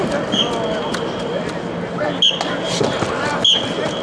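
Blocking pads being struck by linemen in a hitting drill: a series of sharp thumps, the loudest three in the second half, with short high squeaks among them and voices in the background.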